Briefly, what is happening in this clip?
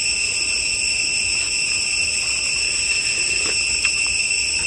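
A chorus of forest insects makes a steady, high-pitched, unbroken trill in several even tones.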